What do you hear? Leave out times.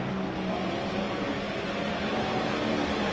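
Pro stock pulling tractor's turbocharged diesel engine running hard under load as it pulls the sled.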